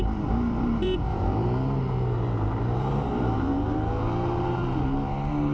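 Two short horn beeps about a second apart as the start signal, then a Bajaj Pulsar N250 and a Bajaj NS200, both single-cylinder motorcycles, launching hard from a standstill side by side. Their engine pitch climbs and drops back at gear changes, about three and a half and five seconds in.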